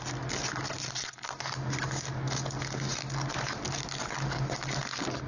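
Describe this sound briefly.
Wrapper of a Topps Archives football card pack crinkling and tearing as it is torn open by hand, with irregular crackles throughout. A steady low hum runs underneath.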